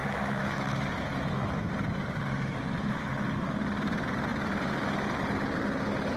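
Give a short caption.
Light police helicopter hovering low, its rotor and engine running with a steady noise and a low hum.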